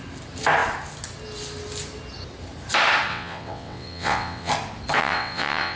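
Kitchen knife chopping red onion on a cutting board: single cuts, the loudest about two and a half seconds in, then four steady cuts about half a second apart near the end.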